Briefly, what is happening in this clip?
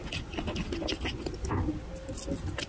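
Close-miked chewing and crunching of crispy fried chicken pieces topped with cheese sauce, with irregular crunches throughout.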